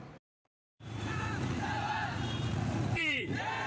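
After a brief dropout, street noise comes in: a steady traffic hum with people talking. Near the end a man shouts a slogan loudly, opening a patriotic call-and-response chant.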